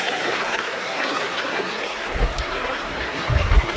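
Steady rush of flowing river water, with two brief low wind buffets on the microphone about two and a half and three and a half seconds in.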